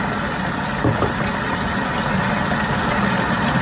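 Kitchen tap running steadily, with a brief knock about a second in.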